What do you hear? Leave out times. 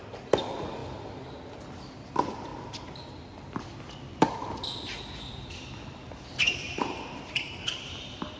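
Tennis rally on a hard court.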